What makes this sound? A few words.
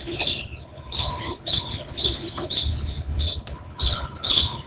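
bird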